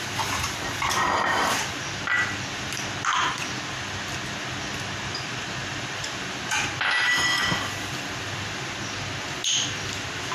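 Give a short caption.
Kitchenware clinking and knocking as a ceramic bowl and utensils are handled: irregular taps throughout, two of them ringing briefly.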